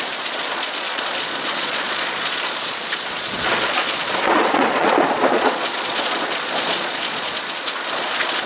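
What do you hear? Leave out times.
Heavy rain pouring steadily in a thunderstorm.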